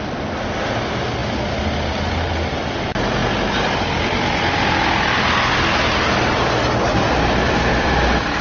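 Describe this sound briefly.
Engines of several school buses running as they pull away and drive past one after another, a steady engine hum that changes abruptly a few times.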